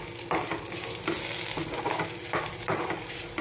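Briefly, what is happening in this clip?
A wet paste tipped into hot oil in a steel kadai.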